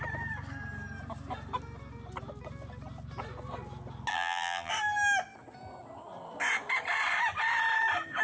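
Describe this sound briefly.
Gamefowl roosters crowing, about four loud crows spread through, with softer clucking in between.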